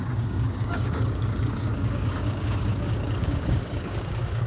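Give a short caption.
Heavy diesel engines of earthmoving machinery running with a steady low drone that swells and eases now and then.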